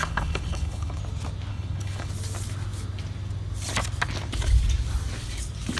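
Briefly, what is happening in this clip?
Paper rustling and crackling as a folded paper airplane is handled and its creases are pressed. There are a few sharp crackles.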